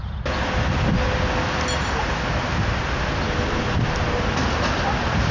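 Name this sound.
street traffic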